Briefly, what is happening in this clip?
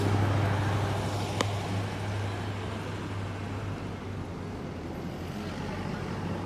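A motor vehicle's engine running nearby as a steady low hum.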